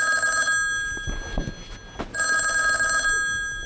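Bell of an old black desk telephone ringing twice, each ring under a second long, with the bells sounding on after it. A single knock comes between the two rings.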